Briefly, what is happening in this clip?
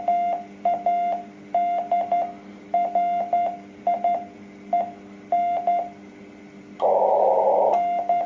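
Morse code (CW) on a shortwave transceiver: a single tone keyed on and off in dits and dahs on the 30 m band.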